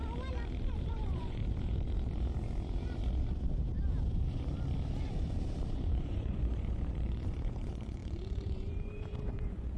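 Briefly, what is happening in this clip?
A vehicle driving along a road: a steady, loud, low rumble of engine and road noise that runs throughout.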